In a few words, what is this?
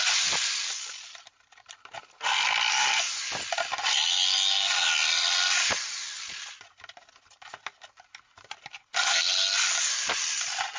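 power tool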